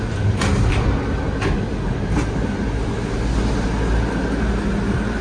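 Cable car cabin running slowly through its station with a steady low rumble, a sharp clunk about half a second in and a lighter click a second later.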